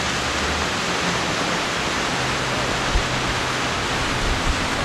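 Steady rushing hiss of a thin mountain waterfall pouring down a rock face.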